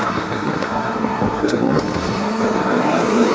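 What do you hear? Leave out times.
Diesel engine of a JCB 3CX backhoe loader working the backhoe arm.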